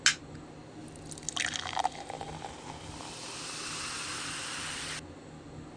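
Aluminium soda can: two short clicks of the pull tab just after it is opened, then cola poured into a paper cup, splashing and then fizzing with a steady hiss that cuts off about five seconds in.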